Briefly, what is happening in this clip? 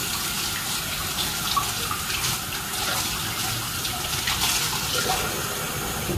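Kitchen tap running into a sink.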